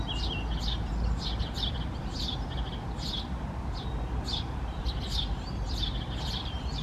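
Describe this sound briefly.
Eurasian tree sparrow nestlings giving begging calls from a nest box.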